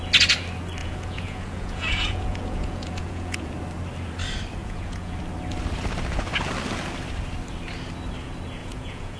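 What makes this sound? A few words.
grackle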